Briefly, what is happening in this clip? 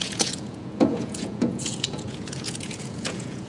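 Window tint film being peeled off a glass board and crumpled by hand: crinkling and crackling in short bursts.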